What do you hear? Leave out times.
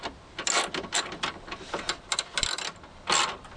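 Hand socket ratchet clicking as a bolt inside a car door is turned.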